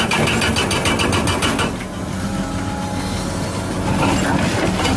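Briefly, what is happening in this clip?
Caterpillar excavator's diesel engine running steadily while its hydraulic breaker hammer pounds rock.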